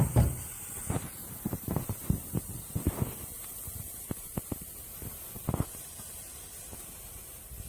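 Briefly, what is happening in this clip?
Red-hot metal ball sizzling as it burns into a block of mozzarella cheese.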